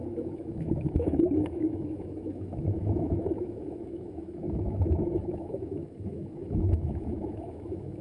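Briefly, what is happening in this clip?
Muffled underwater bubbling and rumble of air escaping from the dive helmets of an underwater reef walk.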